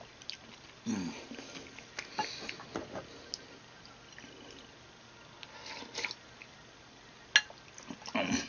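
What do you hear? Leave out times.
A person eating cold beet soup (svekolnik) with a spoon: faint chewing, slurping and sipping from the bowl, with a few light clicks of the spoon.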